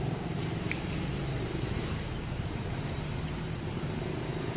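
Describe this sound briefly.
Steady low rumble of a running motor vehicle engine.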